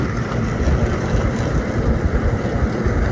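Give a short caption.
Snowmobile running steadily along a snow-covered trail.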